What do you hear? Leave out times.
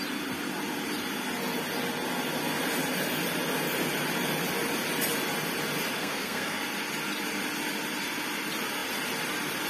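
Electric sugarcane press at a juice stand running steadily, a constant even mechanical noise with no pauses.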